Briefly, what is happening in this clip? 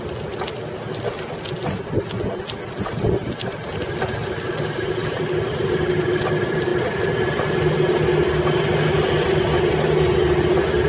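Ride noise picked up by cameras on a Coker Monster Cruiser bicycle with 36-inch tires: steady rolling noise with frequent small clicks and rattles from the bike.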